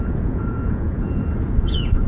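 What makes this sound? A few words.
reversing alarm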